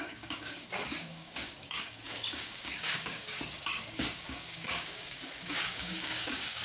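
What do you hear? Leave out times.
Metal ladle scraping and clinking against a metal wok as chopped food is stirred in hot oil, with a frying sizzle.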